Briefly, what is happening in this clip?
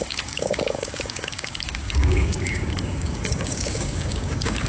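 Hot frying oil sizzling with a steady fine crackle.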